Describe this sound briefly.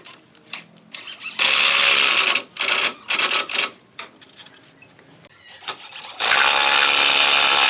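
Cordless drill boring into pine boards in three runs.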